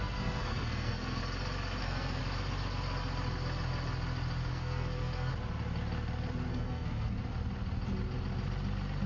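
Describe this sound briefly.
Dodge 2500 pickup's engine running steadily at low revs as the heavy truck crawls slowly over boulders.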